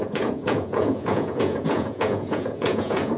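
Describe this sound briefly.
Hand and tool work on a PVC butterfly valve and its flange joint.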